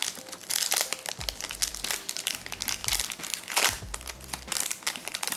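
Foil trading-card pack wrapper being torn open and crinkled by hand: a run of sharp crackles, loudest about half a second in and again about three and a half seconds in.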